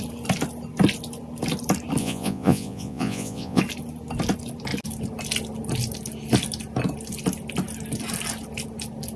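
Raw chicken pieces squelching wetly as a hand mixes them with marinade in a glass bowl: irregular wet clicks and squishes, a few per second.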